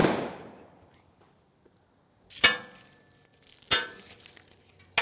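A 12-gauge over-and-under shotgun firing a single 32 g No. 4 cartridge, a sharp blast that rings away over about a second. Three short sharp metallic clicks follow at intervals of about a second and a half, the first with a brief ringing.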